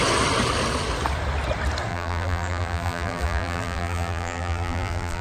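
Shallow stream flowing over stones: a steady wash of running water.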